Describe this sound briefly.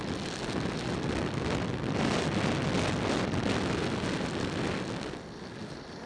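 Wind buffeting the microphone of a helmet camera while riding a scooter along a road, blended with the machine's engine and tyre noise.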